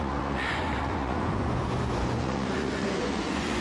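A single-decker bus driving past close by: a steady low engine hum with a faintly rising tone in the second half, over tyre and road noise.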